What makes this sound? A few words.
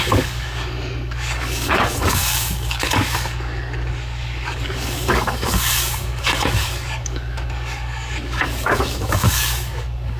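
book pages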